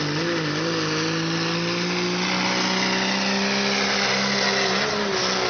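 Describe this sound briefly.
Dodge Ram turbo-diesel pickup pulling a sled at full throttle.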